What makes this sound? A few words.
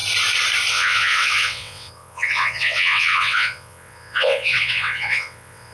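pouring water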